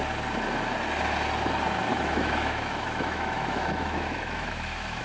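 Coast Guard MH-65 Dolphin helicopter hovering, a steady turbine whine over the rotor noise, easing slightly near the end.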